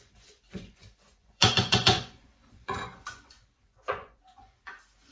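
Thermomix spatula working the mixture in the stainless-steel mixing bowl: a run of short, faint scraping strokes, then two louder clattering knocks about one and a half and two and a half seconds in and a few small clicks near the end.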